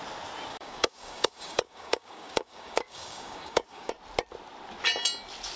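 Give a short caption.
A knife chopping green stalks on a wooden board.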